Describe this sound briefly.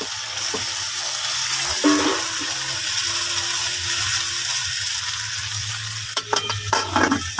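Oil sizzling steadily in a metal pot as a sauté of garlic, onion, tomato and taro runners is stirred, with scattered clicks of the utensil against the pot.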